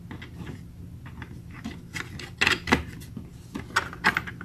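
Plastic clicking and scraping as the two halves of a 3D-printed plastic enclosure are pressed and worked together by hand. The lid does not seat properly. The loudest clicks come in clusters between about two and three seconds in and again around four seconds in.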